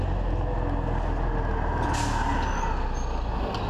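City street traffic with a steady low rumble of vehicles, including a city bus, and a short hiss of air brakes about two seconds in.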